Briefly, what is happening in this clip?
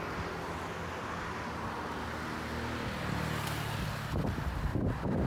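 Motor vehicle engine running amid street noise, with wind buffeting the microphone.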